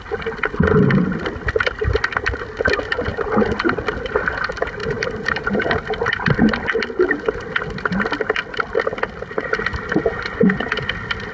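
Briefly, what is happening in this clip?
Underwater sound picked up by a submerged camera: a steady watery wash with dense crackling clicks throughout, and a few low thuds and gurgles.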